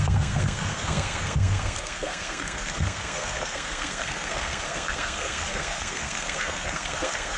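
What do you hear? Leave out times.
Shallow creek water running steadily over a rocky bed.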